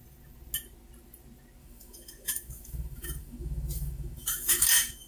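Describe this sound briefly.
Chrome metal flush-valve pipe and fittings clinking against each other as they are handled and fitted.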